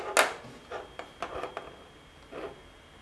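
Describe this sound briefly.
Hands rustling and knocking among wiring and connectors behind an aircraft instrument panel.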